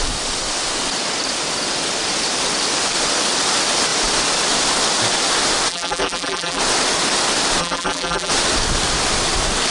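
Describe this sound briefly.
Steady outdoor ambience: an even rushing hiss.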